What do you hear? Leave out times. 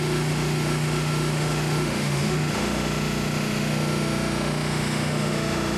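Homemade 25-ton log splitter's motor and hydraulic pump running steadily.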